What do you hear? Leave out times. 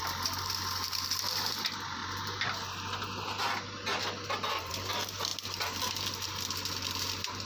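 JCB 3DX backhoe loader's diesel engine running steadily, with metallic rattles and knocks from the machine.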